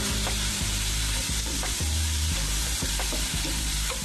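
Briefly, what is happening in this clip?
Mushrooms and garlic sizzling steadily as they fry in oil in a nonstick frying pan, with a spatula stirring and scraping against the pan in short clicks.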